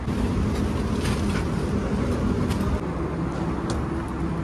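BMW motorcycle engine running at low speed, a steady hum that eases off about three seconds in, with a few light clicks and rattles.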